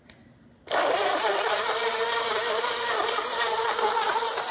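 Tongjing six-blade, battery-powered portable blender switching on about a second in, after a faint click, and then running steadily with a high motor whine as it blends banana, blueberries and water.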